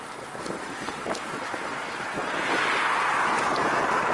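Road traffic passing: the tyre and road noise of a car swells about halfway through and stays loud, over wind rushing on the microphone.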